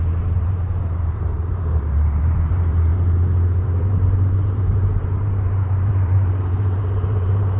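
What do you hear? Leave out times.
Steady low drone of road traffic.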